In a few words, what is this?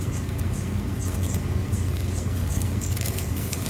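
insects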